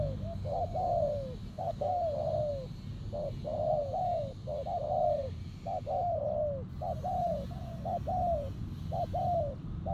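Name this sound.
dove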